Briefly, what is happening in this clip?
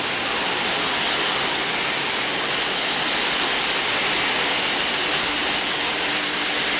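Heavy rain pouring down in a steady, unbroken rush.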